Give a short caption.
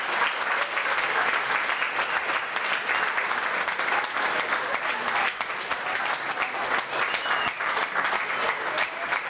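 Audience of seated guests applauding, a dense, sustained clapping.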